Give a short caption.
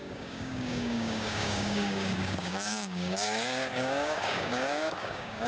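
Rally cars passing one after another at full throttle, engines revving up and dropping back through gear changes.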